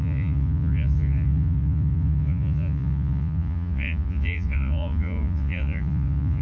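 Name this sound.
car interior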